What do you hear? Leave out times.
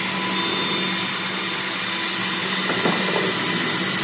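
Handheld electric paddle mixer running steadily, its paddle churning cement and water into a slurry in a metal bucket.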